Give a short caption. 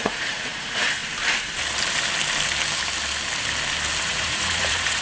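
Chopped frog meat with chillies sizzling in oil in a steel wok while a metal spatula stirs and scrapes, clacking against the pan in irregular strokes.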